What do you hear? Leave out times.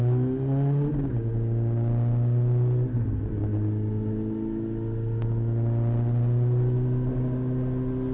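Kawasaki ZX-14R's inline-four engine through an Akrapovic exhaust, ridden at a steady pitch for a while, with the revs rising and falling.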